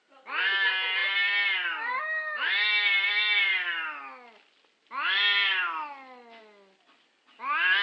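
Domestic cat caterwauling in a nose-to-nose standoff with another cat: about four long, drawn-out yowls in a row that bend up and down in pitch, with short gaps between them.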